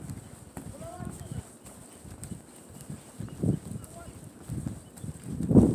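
Footsteps knocking on the wooden planks of a boardwalk while walking, an irregular run of dull low thumps, the loudest just before the end.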